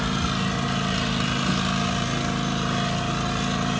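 Boat outboard motor running steadily at trolling speed, an even engine hum.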